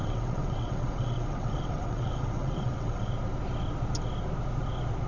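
A cricket chirping in an even rhythm, about two short chirps a second, over a steady low hum. One sharp click about four seconds in.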